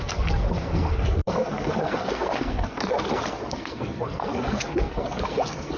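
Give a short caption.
Kayak paddle strokes: the blades dip into the river and water drips and trickles off them in many small splashes and plinks.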